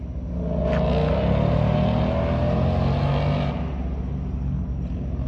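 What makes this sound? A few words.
car engine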